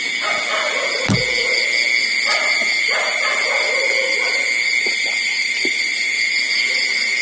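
Newborn puppies making faint, short squeaks and whimpers while nursing, over a steady high-pitched whine. A single sharp knock comes about a second in.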